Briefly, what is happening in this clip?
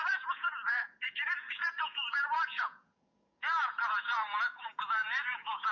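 Speech over a telephone line: voices sounding thin and narrow, talking almost continuously with a few short pauses.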